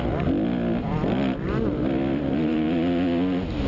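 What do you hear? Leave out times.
Honda 250 motocross bike engine at race pace, revving up and falling back again and again as it is ridden through a turn and down a straight.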